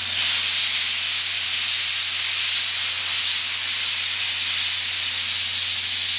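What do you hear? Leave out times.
Steam locomotive, the C56 160, letting off steam with a loud, steady hiss that swells a little now and then, over a steady low hum.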